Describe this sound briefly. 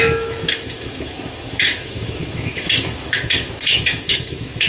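Mustard seeds popping in hot sunflower oil in a metal pot: a few scattered pops.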